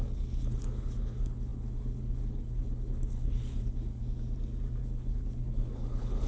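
Steady low hum of room tone, with no distinct event; applying the flux makes no clear sound.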